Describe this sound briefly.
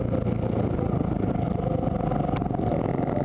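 On-board sound of a supermoto racing motorcycle's engine running at a fairly steady pace on track.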